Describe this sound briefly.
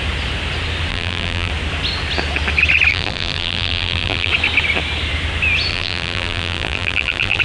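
Wild birds chirping and calling in the forest around a stork-nest webcam, over a steady high hiss and a low hum.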